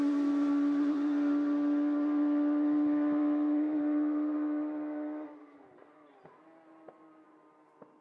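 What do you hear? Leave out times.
Racing motorcycle passing flat out.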